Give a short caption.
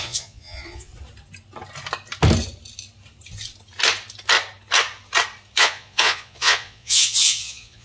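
Cutlery scraping and clinking on ceramic: a knife spreading tuna mayonnaise on bread on a plate, and a spoon scraping out a ceramic bowl, ending in a run of quick, regular scraping strokes.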